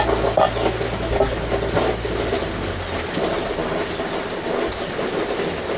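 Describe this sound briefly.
Food sizzling steadily in a wok over a wood fire.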